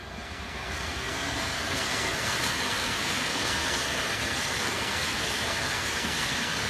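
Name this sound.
freight train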